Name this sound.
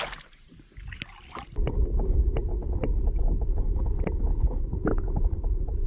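water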